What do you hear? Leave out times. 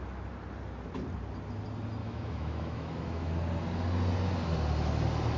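Single- and double-deck diesel buses pulling away and driving past, their engines running and building as they accelerate.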